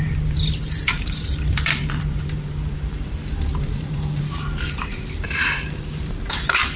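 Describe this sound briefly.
Bicycle tyre rolling over and crushing dry leaves and other brittle things.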